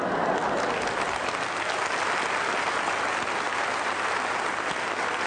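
A large theatre audience applauding, starting suddenly right after a punchline and holding steady.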